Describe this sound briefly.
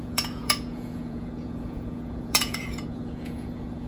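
A metal spoon clinking against a cooking pot as ghee is spooned over the layered biryani rice.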